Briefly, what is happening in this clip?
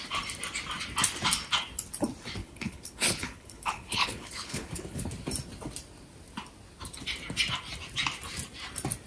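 Two Pomeranians playing and chasing on a hard tile floor: faint clicking and scrabbling of claws on the tiles, with panting, coming in bursts with short quieter gaps.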